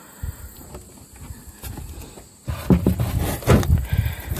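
Things being handled and moved about: quiet at first, then from about two and a half seconds in a low rustling with a few sharp knocks.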